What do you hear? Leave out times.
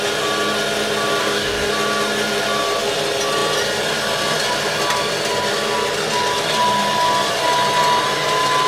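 Mantis 6010 crawler crane running and tracking, its travel alarm beeping steadily over the engine.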